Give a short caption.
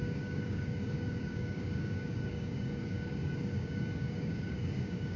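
Cabin noise inside a Garuda Indonesia jet airliner during descent: a steady dense rumble of engines and airflow with several faint steady high tones over it.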